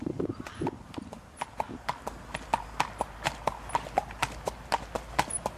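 Hoofbeats of a ridden grey horse trotting on a wet paved lane: sharp, even clops at about five a second, starting about one and a half seconds in.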